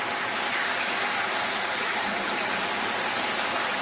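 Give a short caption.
Glass soft-drink bottles clinking and rattling against each other and the guide rails as they ride a running conveyor on a high-speed bottling line. A loud, steady clatter.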